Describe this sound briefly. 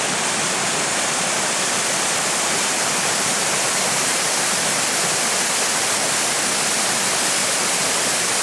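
Waterfall cascading down rock into a pool.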